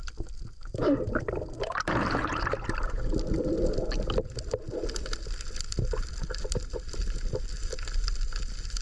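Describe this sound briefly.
Underwater water noise.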